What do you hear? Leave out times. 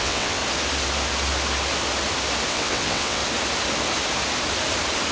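Water gushing through the paddles in the top gates of a broad canal lock, filling the lock chamber.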